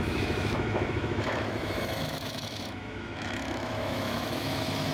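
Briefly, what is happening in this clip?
Hand turning tools cutting a spinning oak spindle on a wood lathe.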